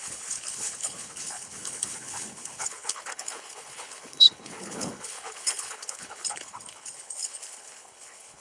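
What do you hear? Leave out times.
A Weimaraner panting as it pushes through tall, dry grass and weeds, with a steady rustle and crackle of the stems.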